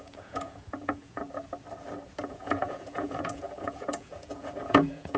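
Small irregular clicks and scratches of a thumb screw being turned by hand, threading through a nylon washer into the frame of an Electro-Voice 309A microphone suspension mount, with a sharper click about five seconds in.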